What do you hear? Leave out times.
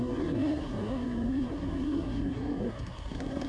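Enduro dirt bike engine heard from the rider's helmet, revving up and dropping back again and again as the rider accelerates, shifts and slows over rough track.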